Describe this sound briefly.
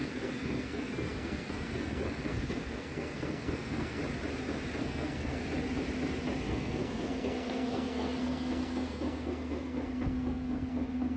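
Heavy diesel truck engine idling steadily, a constant low hum.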